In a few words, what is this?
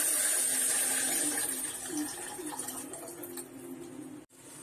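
liquid sizzling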